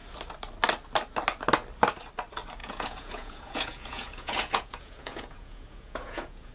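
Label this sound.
plastic packaging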